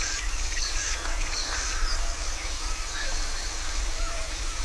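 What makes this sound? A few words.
train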